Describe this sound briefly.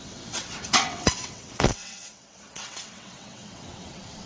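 6000 W laser cutting machine cutting steel plate.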